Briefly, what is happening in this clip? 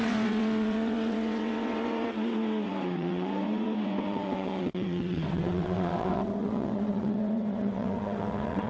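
Engines of small racing touring cars running hard uphill, revving high. The pitch dips several times as they shift gear and lift for the bends, and rises again as they accelerate, with one car passing and the next coming up behind it.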